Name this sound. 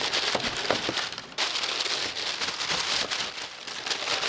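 tissue paper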